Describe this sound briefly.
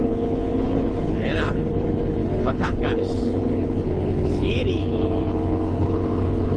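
Aprilia RS660's 659 cc parallel-twin engine running at steady cruising speed, heard from the rider's seat with wind rush.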